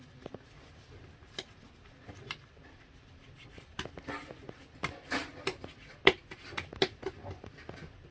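Hands patting and working a lump of bread dough, rounding it into a ball between the palms: irregular soft pats and light clicks, sparse at first and coming thick and fast from about three and a half seconds in.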